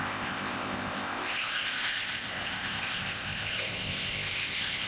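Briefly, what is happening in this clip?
Crew boat's engine running under way, with a steady rush of wind and water over it. The engine's low hum shifts up and down in pitch several times.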